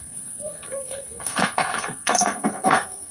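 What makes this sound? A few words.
handling clicks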